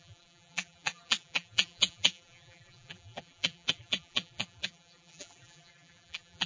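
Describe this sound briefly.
Small hand tool striking a rock face repeatedly, chipping at the stone.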